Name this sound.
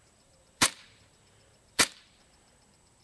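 airsoft gun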